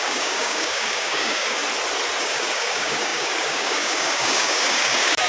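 Steady rush of a rocky stream tumbling between boulders. About five seconds in, the sound drops out for an instant and comes back slightly louder.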